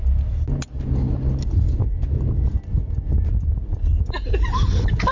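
Low, steady rumble of road and engine noise inside a moving car's cabin, with a brief click about half a second in.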